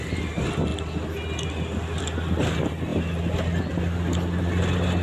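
Steady low engine drone heard from inside a moving vehicle, with scattered rattles and knocks. A second, higher hum comes in about two and a half seconds in.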